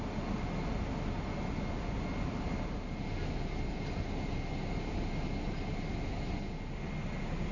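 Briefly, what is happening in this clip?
Boeing 777-300ER cabin noise in cruise: a steady, even roar of engine and airflow, heaviest in the low rumble, with a thin steady whine above it.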